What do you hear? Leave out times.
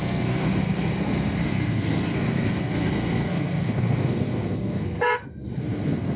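Motorcycle engine running steadily while riding, with wind and road noise over the microphone.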